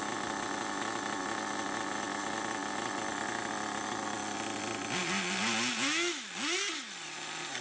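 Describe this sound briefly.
Nitro RC car's small two-stroke glow engine running on the bench.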